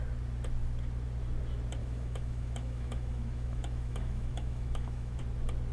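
Light, irregular clicks of a stylus tapping on a pen tablet while handwriting, several a second, over a steady low hum.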